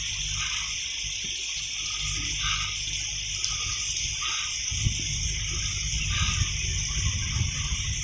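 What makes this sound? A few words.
wind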